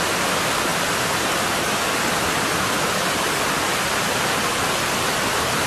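Creek water rushing over a waterfall and rocky rapids: a steady, even rush with no breaks or changes.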